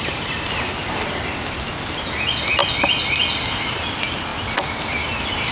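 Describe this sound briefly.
Woodland ambience.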